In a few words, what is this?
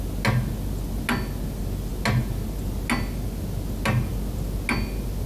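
clock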